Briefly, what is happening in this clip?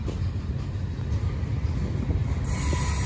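Loaded freight train boxcars rolling slowly past on steel rails: a steady heavy rumble of wheels on track.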